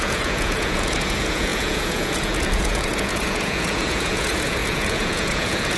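Steady rushing noise with a low rumble underneath: the outdoor din of an airport apron beside a parked plane and motorcade.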